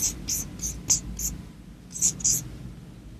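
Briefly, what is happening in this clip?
Marker pen squeaking faintly on a whiteboard in short, irregular strokes as letters are written by hand.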